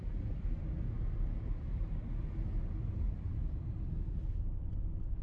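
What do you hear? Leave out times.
Steady road and engine rumble heard from inside a car cabin while the car cruises along a country road.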